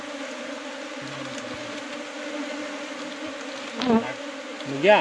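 Honeybee cluster on a tree branch humming steadily, a dense buzz of many bees. Twice near the end, about four and five seconds in, a louder buzz sweeps up and down in pitch as a bee flies close past.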